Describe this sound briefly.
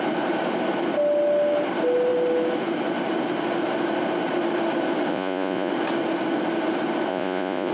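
Steady cabin noise of a Boeing 737-800 in flight: airflow rush and the hum of its CFM56-7B engines, heard from a window seat beside the engine.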